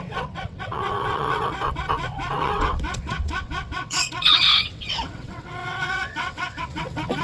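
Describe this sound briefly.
Serama bantam chickens clucking and calling.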